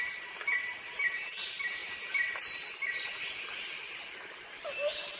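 Outdoor nature ambience of insects and birds: a steady high insect chirring, a short chirp repeated about twice a second, and several falling whistled bird calls in the middle. About four and a half seconds in, a fast, lower pulsing call starts.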